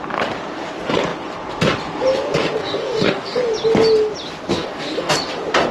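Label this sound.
footsteps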